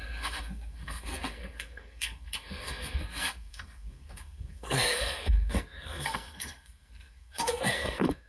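A thin metal pick scraping and clicking in a metal water-line fitting on a Sea-Doo, in a run of small ticks and scratches. There are two louder knocks, one about halfway through and one near the end.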